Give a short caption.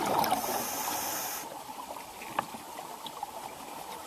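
Scuba diver breathing through a regulator underwater.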